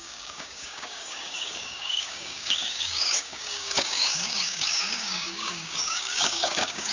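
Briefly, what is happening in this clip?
Electric off-road RC buggies racing, their motors whining and rising and falling in pitch as they accelerate and brake around the track.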